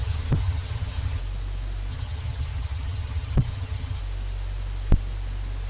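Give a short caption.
Steady high-pitched chirring of night insects such as crickets, over a low steady hum. Sharp, loud clicks break in at irregular intervals, about sixteen in all, some in quick pairs and triples, and they are the loudest thing heard.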